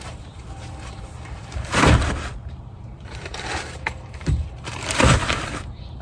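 A long nylon carry bag being lifted and shoved into a minivan's cargo area: fabric rustling and scraping, with two loud thumps, about one and a half seconds in and again about five seconds in.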